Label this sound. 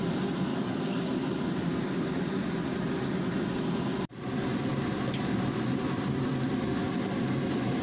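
frying food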